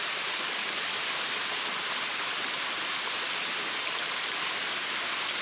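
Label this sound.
stream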